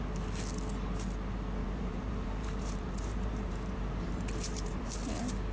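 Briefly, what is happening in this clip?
A knife trimming soft potato dough on a wooden cutting board: a few scattered faint clicks and taps over a steady low hum.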